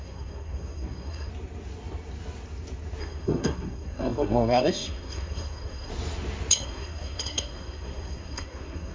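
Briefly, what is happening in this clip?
A spoon scraping and knocking against a metal cooking pot as potato salad is mixed.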